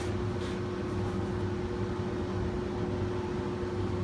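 Steady electric motor hum with a constant mid-pitched tone, from a running 1953 BCA jig borer. A few faint clicks come near the start as the rotary table's handle is worked.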